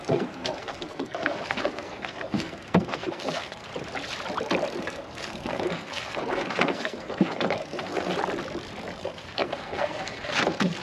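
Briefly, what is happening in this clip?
Waves lapping and slapping against a small aluminium boat hull, with scattered knocks and splashes.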